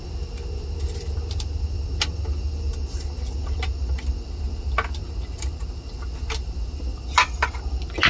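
Small metal drill bits clicking and rattling as they are handled in a metal wire-gauge drill index, in scattered light ticks with a few sharper clicks about seven and eight seconds in, over a faint steady hum.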